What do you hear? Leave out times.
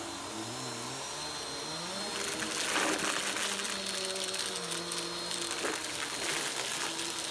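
Upright bagless vacuum cleaner running with a steady high whine while it sucks up shredded tissue paper from a rug.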